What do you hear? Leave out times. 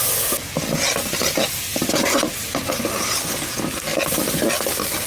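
Thick brown sauce poured into a hot aluminium pot, sizzling and bubbling.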